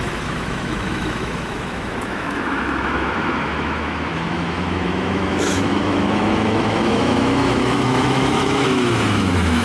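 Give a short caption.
Road vehicles passing on a street.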